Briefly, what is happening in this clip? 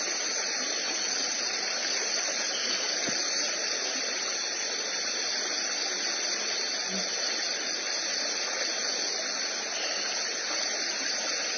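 Night chorus of tropical insects.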